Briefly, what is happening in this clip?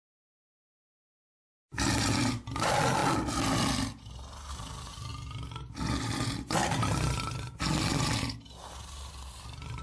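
Lion roaring in bouts.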